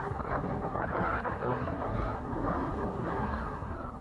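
Wind buffeting the microphone: a steady, rough noise strongest in the low range, with no motor whine.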